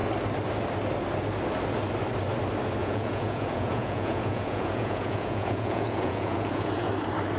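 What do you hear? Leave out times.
Brush-roller fish scale removing and washing machine running steadily, its rollers turning the fish under the water spray, with a constant low motor hum.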